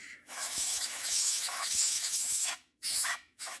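Can of compressed air sprayed through its straw nozzle to blow dust off a circuit board: one long hissing blast of about two seconds, then two short bursts.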